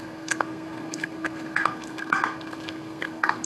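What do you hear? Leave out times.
A puppy eating dry kibble from a plastic bowl.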